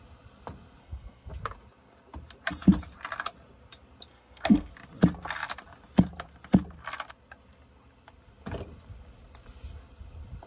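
Clinking, rattling and knocking of chainsaw parts and tools being handled on a workbench, with a burst of rattling about three seconds in and then four sharp knocks in quick succession.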